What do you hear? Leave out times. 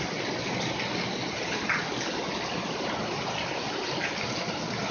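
Steady rain, with water streaming off the roof edges and splashing onto wet paving.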